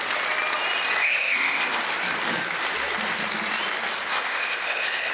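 Concert audience applauding steadily, with a few whistles rising and falling over the clapping.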